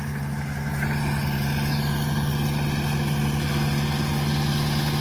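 Kubota DC70 rice combine harvester's diesel engine running steadily under load while it cuts and threshes rice, a little louder after about a second as the machine comes closer.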